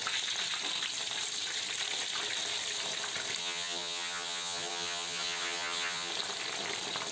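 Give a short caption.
Beef lung slices frying in hot oil in an aluminium wok.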